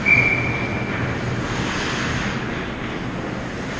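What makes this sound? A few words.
whistle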